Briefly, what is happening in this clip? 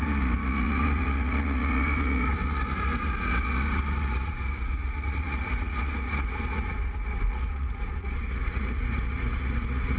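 Cobra roadster's engine running at road speed.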